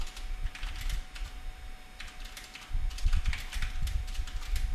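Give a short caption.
Computer keyboard typing in quick bursts of key clicks with short pauses between them.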